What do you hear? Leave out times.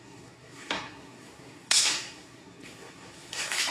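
R for Rabbit Road Runner kids' kick scooter's folding stem being worked open by hand: about five sharp clunks and clicks.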